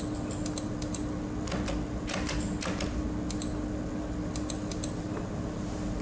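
Scattered clicks of a computer keyboard and mouse, a few keystrokes coming in quick little clusters, over a faint steady hum.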